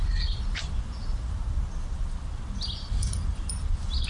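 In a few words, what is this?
bird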